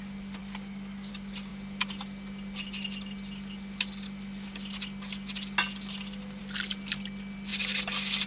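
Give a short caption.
Cloth and scrubber wiping a gas grill's metal side-burner pan, with faint scattered scrapes and clicks.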